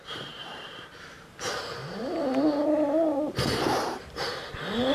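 A cat yowling at a plush toy: a long, low call that rises and then holds, a burst of hissing, and a second rising call near the end.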